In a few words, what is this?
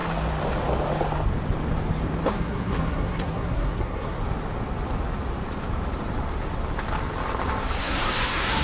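car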